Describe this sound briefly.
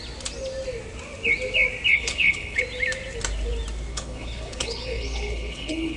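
Small birds chirping in quick repeated clusters, with a few sharp clicks in between.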